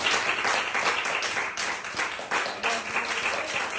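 Applause: several people clapping hands in a quick, irregular patter.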